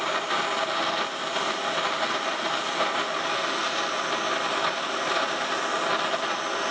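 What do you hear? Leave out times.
Gas torch burning with a loud, steady rush of flame, heating the brass end fitting of a copper boiler stay to silver-soldering heat.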